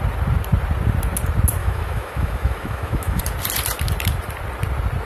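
Small black hematite magnets clicking together as they are handled: a few sharp clicks, then a quick clattering run of clicks about halfway through. A steady fan hum runs underneath.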